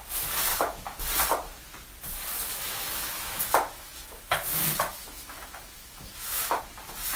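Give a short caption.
Mini paint roller rolled back and forth over a countertop, spreading a textured stone-fleck coating, making a faint rubbing sound in repeated strokes, with a few light clicks and knocks between them.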